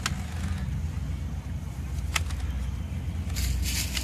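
A steady low motor hum, with two light clicks and a rise of rustling noise near the end.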